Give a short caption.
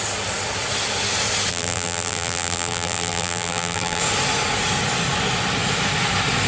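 Electric locomotive and a many-axled heavy-load wagon passing close by: a steady rush of wheels on rails with a high hiss.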